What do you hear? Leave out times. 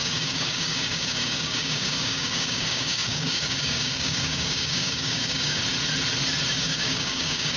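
Mini Kossel Pro delta 3D printer running a print: its stepper motors whir and shift in pitch as the print head moves, over a steady hum with thin high whines.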